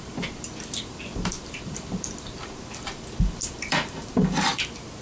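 Eating sounds: chewing and mouth smacks, with several short, sharp clicks scattered through, a few louder ones a little after the middle.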